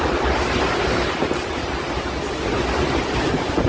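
Violent tornado wind buffeting a phone's microphone: a loud, steady rushing roar with no break.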